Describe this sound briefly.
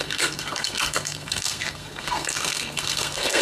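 Small plastic sauce sachet crinkling as it is opened and squeezed out over instant noodles, a run of sharp crackles.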